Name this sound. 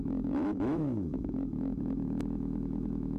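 motorcycle exhaust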